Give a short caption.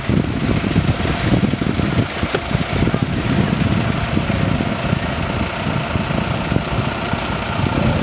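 Diesel engines of a column of fire engines and fire-service vans running.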